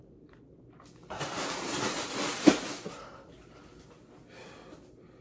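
A man's long, forceful breath out through the mouth, a loud hiss lasting about two seconds with a brief sharp sound near its end, then a fainter breath: his lips are burning from extremely spicy noodles.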